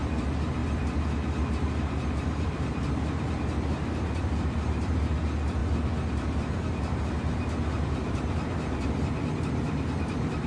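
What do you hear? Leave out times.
Large diesel engines running steadily in an engine room: a loud, unbroken drone, deepest and strongest in the low range, with faint high whines above it.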